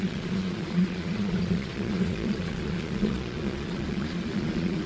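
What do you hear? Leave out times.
An LGB G-scale cog locomotive's electric motor and rack gearing running with a steady hum as it climbs a steep rack grade, mixed with the splashing of a small garden waterfall.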